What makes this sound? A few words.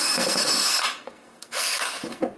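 electric screwdriver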